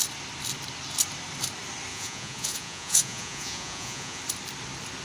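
Thin metal tool clicking and scraping against a laser cutter's metal lens tube and lens retainer, about nine light, sharp metallic ticks at uneven intervals, the loudest about three seconds in, over a steady hiss.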